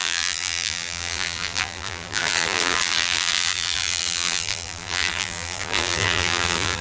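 Nylon tent fabric and camping gear rustling and crinkling as they are handled inside a tent, in a few bouts of about a second each.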